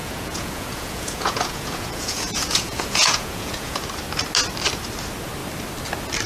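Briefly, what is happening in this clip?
A Hot Wheels blister card being opened by hand: the cardboard backing tearing and the plastic blister crackling as the die-cast car is pried out, in scattered sharp clicks and snaps.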